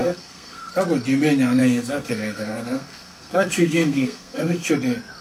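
A man speaking in Tibetan, in short phrases with brief pauses between them.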